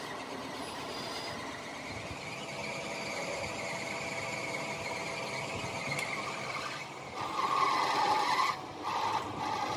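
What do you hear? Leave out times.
Factory machinery running with steady high-pitched squealing tones over a dense machine hum.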